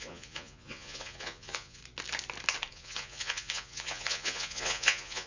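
Crinkling and rustling of a LEGO Dots pack's packet as fingers reach inside and work the small pieces out, in irregular crackles.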